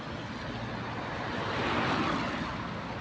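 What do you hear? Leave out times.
Road traffic on a wet road, with heavy lorries driving past and a steady tyre and engine noise.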